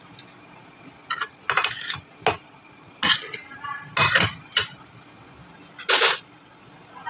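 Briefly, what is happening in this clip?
Irregular short clicks and brief wet scrapes as a hand turns lamb pieces in soy sauce on a ceramic plate, with a spoon knocking against the plate.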